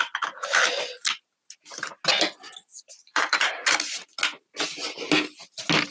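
Irregular clicks, taps and knocks of a Framework laptop being handled as parts are pushed back into it, with a few louder knocks in the second half.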